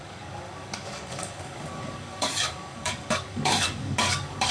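Fried potatoes and drumstick pieces being slid from a steel plate into boiling masala gravy in a metal kadai: a faint sizzling, then about halfway in a quick run of sharp metal clanks and scrapes as the plate and spoon knock against the pan.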